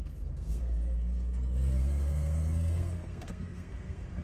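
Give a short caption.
1971 Datsun 240Z's numbers-matching L24 2.4-litre inline-six running while the car is driven.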